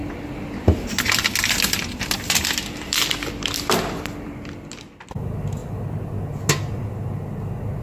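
Plastic packaging rustling and crinkling, with clicks and knocks as groceries are handled at an open refrigerator, over a low steady hum. About halfway through, the sound cuts to a different steady low hum with a couple of single clicks.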